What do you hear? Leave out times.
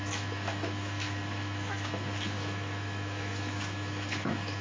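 Eating by hand: scattered short clicks and smacks of chewing and of fingers working rice on a plate, at irregular moments, over a steady low electrical hum.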